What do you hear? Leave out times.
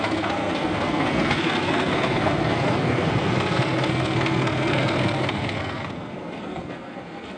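Diesel locomotive engine running as a train of coaches rolls past, with wheel and rail noise.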